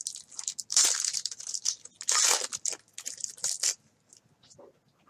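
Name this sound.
foil wrapper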